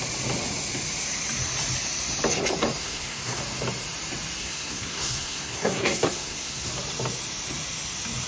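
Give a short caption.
Six-colour pneumatic pad printing machine with a conveyor running its print cycle.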